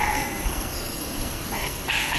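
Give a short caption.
Forest ambience with no sound from the tiger.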